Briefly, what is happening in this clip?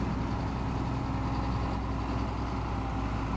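Case IH combine harvester running while cutting wheat: its diesel engine and threshing machinery make a loud, steady drone.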